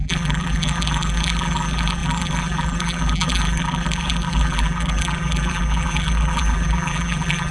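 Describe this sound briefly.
John Deere Gator utility vehicle idling steadily.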